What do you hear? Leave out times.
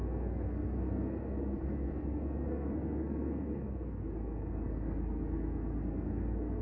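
Mercedes-Benz Citaro city bus heard from inside the cabin.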